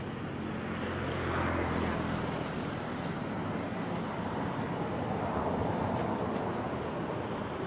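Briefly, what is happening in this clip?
Steady road traffic noise: engines of passing vehicles humming, swelling and fading as they go by.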